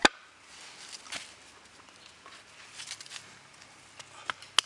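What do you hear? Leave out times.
Wooden pestle pounding garlic in a small carved mortar.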